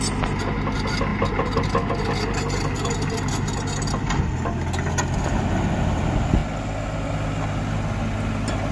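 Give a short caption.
Yanmar 3T84 three-cylinder diesel of a Yanmar YTB1400 mini excavator running steadily as the machine works.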